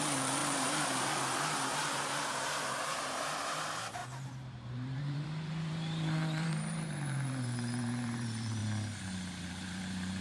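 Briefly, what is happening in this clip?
Semi-truck diesel engine run flat out while pulling a sled, with a high, steady turbo whistle over the engine note.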